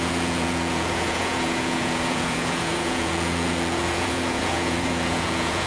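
Turboprop engines and propellers heard from inside the cockpit on final approach: a steady, loud drone with a low, even propeller hum under it.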